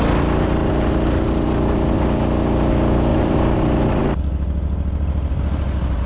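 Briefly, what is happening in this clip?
Jon boat's outboard motor running under throttle.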